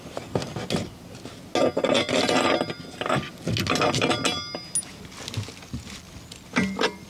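Metal clinking and rattling in a few short bursts with brief ringing tones: steel bolts, nuts and a welded square-tube frame knocking together as the frame is bolted down onto plywood.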